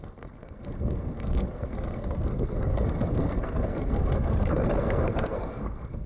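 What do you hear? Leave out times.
Mountain bike descending a rocky, gravelly singletrack: wind rushing over the camera microphone, with tyres rolling over loose stones and frequent clicks and clatters from the bike jolting over rocks.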